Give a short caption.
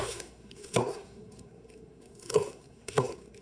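Kitchen knife chopping an onion on a plastic cutting mat over a wooden board.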